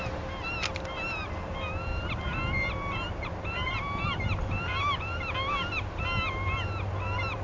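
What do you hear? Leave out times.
A flock of birds calling together: many short, arching calls repeated rapidly and overlapping throughout, over a low rumble of wind.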